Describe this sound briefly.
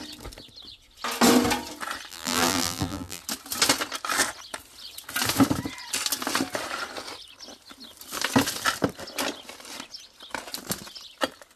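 Steel shovels scraping and biting into stony soil, and dirt and rocks being tipped into a steel wheelbarrow, with stones clattering on its tray.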